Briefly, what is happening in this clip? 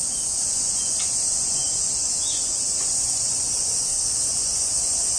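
Steady high-pitched drone of summer insects.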